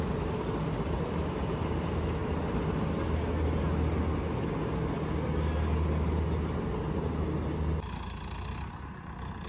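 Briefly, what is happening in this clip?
Combine harvester running steadily as it cuts rice paddy, with a deep engine hum under the rattle of the machinery.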